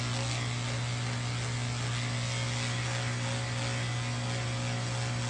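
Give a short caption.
Electric pet clippers running steadily with a low, even hum as they shave through a cat's matted coat.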